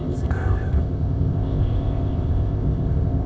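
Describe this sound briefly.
Steady low drone of engine and tyre noise inside a Fiat 500 1.2's cabin, cruising at expressway speed.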